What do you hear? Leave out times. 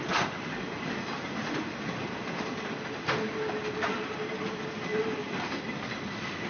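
Railroad cars rolling past at close range: a steady rumble of steel wheels on rail, broken by a few sharp, irregular clanks from the wheels and couplers.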